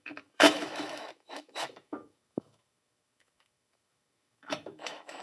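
Cordless drill run in short bursts, driving the screws that hold the check-valve disc onto the windmill compressor's pump, among clicks and clatter of screws and metal parts being handled. The longest, loudest run comes about half a second in, and another cluster of handling noise near the end.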